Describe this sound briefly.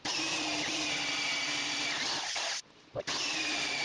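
Corded electric drill running at speed with a hole saw cutting through a wood cabinet panel, a steady whine over the grinding of the cut.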